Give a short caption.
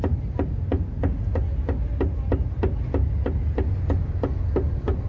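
Cleaver chopping roast meat on a wooden block.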